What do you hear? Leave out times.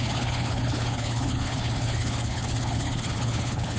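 Tata Hitachi mini excavator's diesel engine running steadily as it digs, its low hum easing briefly a few times as the hydraulics are worked, with a couple of faint knocks.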